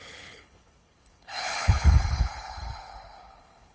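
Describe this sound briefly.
A woman's deep breath close to the microphone.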